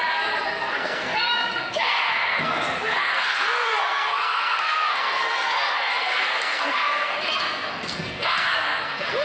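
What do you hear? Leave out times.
Indoor volleyball rally: the ball is struck again and again in short sharp hits, against a steady background of players' and spectators' voices echoing in a gymnasium.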